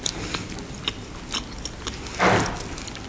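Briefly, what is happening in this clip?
Close-miked eating: chewing and biting of cheese-stuffed bread.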